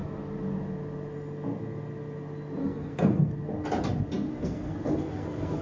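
KONE traction elevator car running with a steady hum, then stopping at a landing with clunks about two and a half seconds in, followed by the car doors sliding open.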